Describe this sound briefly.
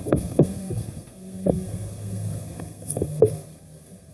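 Irregular knocks and bumps, about a dozen, over a low steady hum: handling noise from the recording device being set up.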